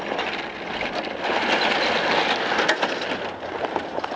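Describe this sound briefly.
Moving vehicle carrying the team.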